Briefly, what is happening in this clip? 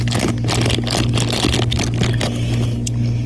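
Thin plastic blind bag crinkling and tearing as fingers work it open, a run of small crackles over a steady low hum.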